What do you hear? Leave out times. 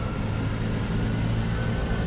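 Steady low rumble of city traffic, with a faint engine drone.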